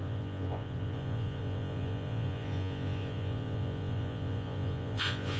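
Steady low hum in a small room, and about five seconds in a short burst of breath from the drinker after a sip of beer.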